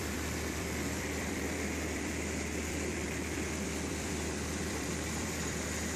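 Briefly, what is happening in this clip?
A small single-engine propeller airplane's engine and propeller running at a steady cruise, heard loud from inside the cockpit as an unbroken low drone with a hiss of airflow over it.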